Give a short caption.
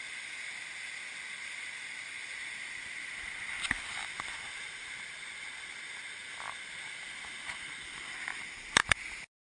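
Rushing water of river rapids, a steady noise that grows a little louder.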